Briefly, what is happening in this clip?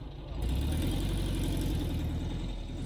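1973 Volkswagen Kombi's air-cooled flat-four engine pulling away and driving off.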